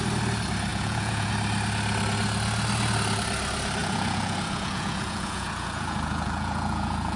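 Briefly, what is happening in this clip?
Engine of a 4x4 off-road vehicle working under load, its revs rising and falling unevenly.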